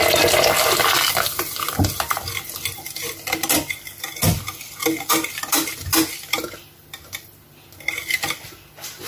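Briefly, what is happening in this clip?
Wire whisk beating a wet batter in a glass mixing bowl, its wires clicking and scraping against the glass in irregular stop-start bursts.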